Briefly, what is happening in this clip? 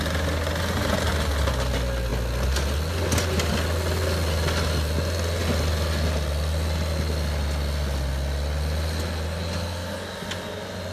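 Cat 246B skid-steer loader's diesel engine running under load as the machine drives and works dirt.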